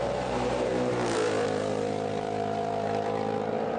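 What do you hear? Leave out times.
Ford Fiesta WRC rally car's turbocharged four-cylinder engine revving hard through the gears, its pitch climbing and dropping again and again on shifts and lifts. The car is suffering an engine problem.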